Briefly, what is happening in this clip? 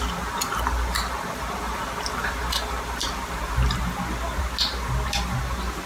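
A person chewing and smacking her lips while eating a large banana, with many separate sharp mouth clicks, over a low steady hum.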